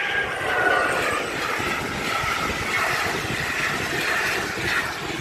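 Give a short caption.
Passenger train of coaches passing over the level crossing at speed.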